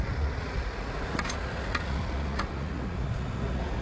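Street traffic: a car's engine running with a steady low rumble. Three sharp clicks sound between about a second and a half and two and a half seconds in, roughly half a second apart.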